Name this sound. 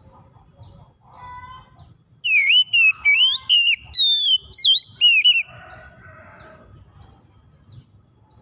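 magpie-robin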